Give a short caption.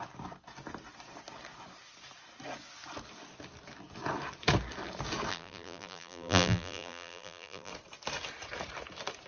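A plastic postal mailer bag being torn open and crumpled by hand: continuous crinkling and tearing of the plastic, with a few sharp knocks and brief pauses.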